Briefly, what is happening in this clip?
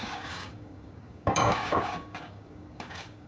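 A metal spoon clinking and scraping against a stainless steel saucepan as garlic is stirred into tomato sauce.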